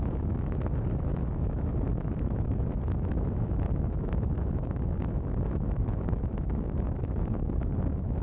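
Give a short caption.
Dodge Challenger Scat Pack's 6.4-litre HEMI V8 with its mufflers deleted, heard from inside the cabin while driving.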